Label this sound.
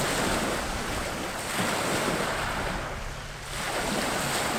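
waves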